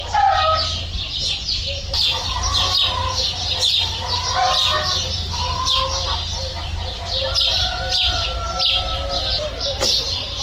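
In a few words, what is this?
bird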